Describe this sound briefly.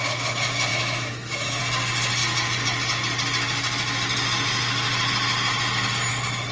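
Benchtop bandsaw running with a steady motor hum, its blade cutting through small wooden carving blanks. The cutting comes in two stretches.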